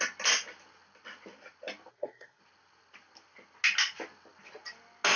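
Sharp clicks and knocks from handling a badminton racquet stringing machine, its string clamps and tension head, in uneven clusters. The loudest is a single click near the end, and a faint steady tone begins just before it.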